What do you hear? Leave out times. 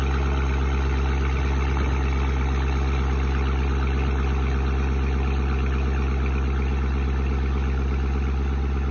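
2014 Chevrolet Corvette Stingray's 6.2-litre LT1 V8 idling steadily and loudly after a cold start, its exhaust valves open through the quad tailpipes.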